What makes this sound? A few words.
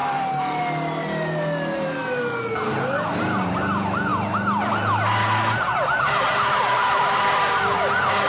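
siren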